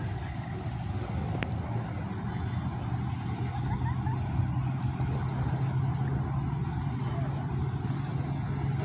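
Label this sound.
engine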